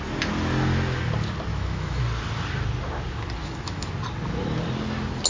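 Light metallic clicks of brake pads and the brake caliper being handled and fitted, with a sharper click near the end, over the low hum of a vehicle engine running in the background.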